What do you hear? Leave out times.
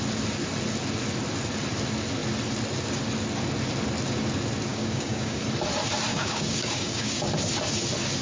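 Pork chow mein sizzling in a frying pan over a steady low kitchen hum.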